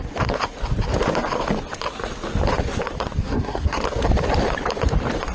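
Mountain bike running fast down a rocky, rooty trail: tyres crunching over stones and dirt, with frequent sharp knocks and rattles from the bike over each hit, over a low rumble.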